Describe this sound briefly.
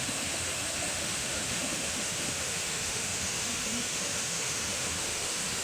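Steady, high-pitched drone of summer insects.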